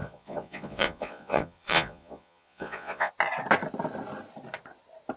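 Old mortise door lock being handled: a run of short metal clicks and knocks as the steel lock case is turned over and its loosened cover plate worked free. The sharpest knock comes a little past one and a half seconds in.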